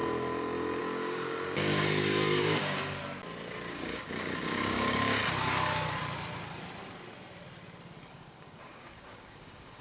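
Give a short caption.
1978 Honda Z50 Mini Trail's small four-stroke single-cylinder engine riding away and back: its pitch climbs through the gears, dropping at each shift.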